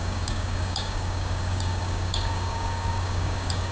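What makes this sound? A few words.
computer mouse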